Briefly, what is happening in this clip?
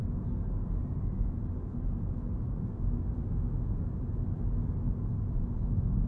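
Car driving, heard from inside the cabin: a steady low rumble of engine and road noise with small swells in level.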